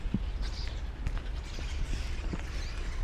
ride and walk at dawn, streets sonic scape with seagulls and air conditioners, pine trees and sea side sounds at the time, when light is purple blue, thousands of birds overnighting on old pine trees
Istarska županija, Hrvatska, 18 July 2013, 04:54